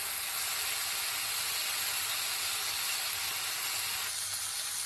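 Marinated bone-in chicken fillet sizzling on an oiled ridged grill pan: a steady frying hiss as the first side sears. The hiss thins slightly about three and a half seconds in.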